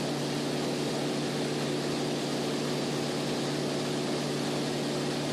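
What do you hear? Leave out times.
Mooney 201's four-cylinder Lycoming engine and propeller running steadily at cruise power (about 55%), heard inside the cabin as a constant low drone under a loud rushing hiss of airflow.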